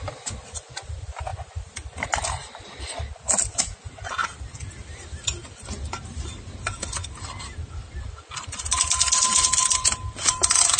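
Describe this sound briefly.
Sokol-2 Avtomat 35mm rangefinder camera being worked by hand.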